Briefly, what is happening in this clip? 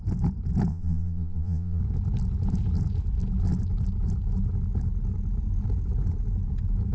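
Steady wind buffeting the microphone of a moving bicycle's camera, a loud low rumble mixed with tyre noise on the paved trail.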